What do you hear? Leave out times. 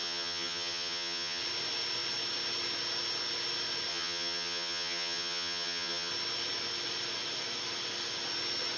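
Leadwell V30i CNC vertical machining centre finish-milling a brass trigger guard's finger profile under flood coolant: a steady high whine over a constant hiss.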